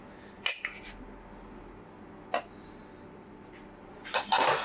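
Metal tongs and a stainless steel bowl clinking in a kitchen. There is a sharp click about half a second in, another at about two and a half seconds, then a quick run of clattering near the end.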